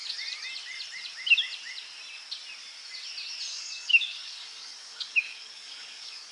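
Several birds chirping and calling in short, falling notes over a steady high-pitched insect drone. A few louder chirps stand out about one and a half, four and five seconds in.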